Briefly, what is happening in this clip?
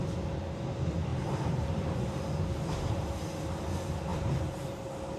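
Docklands Light Railway train running, heard from inside the carriage.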